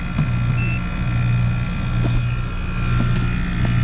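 American Standard package air-conditioning unit running with its compressor on: a low steady hum that pulses at regular intervals, with a few faint light taps.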